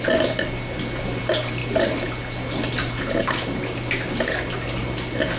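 HHO gas bubbling through water in a home-made electrolysis setup: irregular small pops and drips, over a steady low hum.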